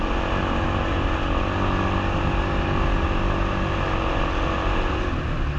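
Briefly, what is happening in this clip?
ATV (quad bike) engine running while riding, revving up and easing off several times, over a heavy, steady low rumble.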